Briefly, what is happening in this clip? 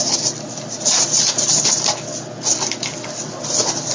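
A prairie dog dragging a large fuzzy fabric hammock over hay-strewn bedding and into a plastic pet carrier: bursts of rustling and scraping that come in spurts, with short pauses between tugs.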